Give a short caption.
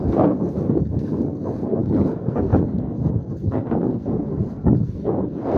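Wind gusting over a phone's microphone, a loud steady rumbling hiss. It is broken by irregular thumps and rustles as the phone is carried over grass.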